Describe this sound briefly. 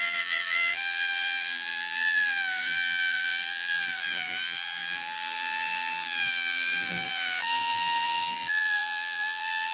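A compact trim router cuts into a pine board. After a few knocks and a brief rushing noise.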